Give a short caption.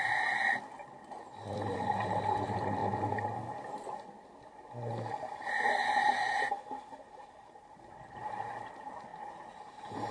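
Scuba regulator breathing underwater.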